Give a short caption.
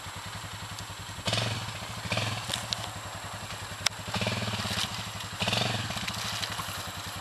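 Suzuki King Quad ATV's single-cylinder four-stroke engine idling, with several short revs.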